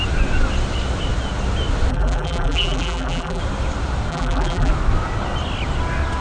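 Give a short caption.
Outdoor ambience: wind rumbling on the microphone.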